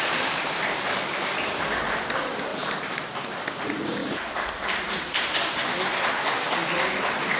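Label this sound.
applause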